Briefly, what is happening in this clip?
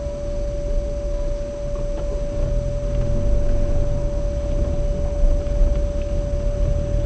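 Steady low rumble of a moving vehicle's engine and road noise, with a constant pure humming tone running unbroken through it.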